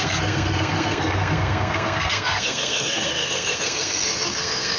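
Workshop machinery running: a low hum with scattered clicks and clatter, then about two and a half seconds in the sound changes abruptly to a steady high whine that falls slightly in pitch.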